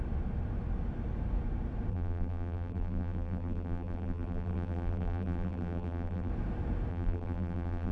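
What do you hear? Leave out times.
Car driving at a steady speed: constant engine and tyre road noise, strongest in the low end and unchanging throughout.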